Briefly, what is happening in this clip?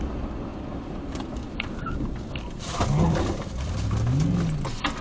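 Car driving noise picked up by a dashcam inside the car.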